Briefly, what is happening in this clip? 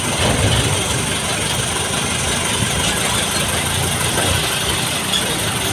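Diesel truck engines running steadily: a concrete mixer truck's engine working as it discharges, with heavy trucks passing on the road.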